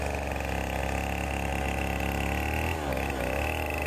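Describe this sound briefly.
Two-stroke petrol chainsaw running steadily under load as it rips lengthwise along a log.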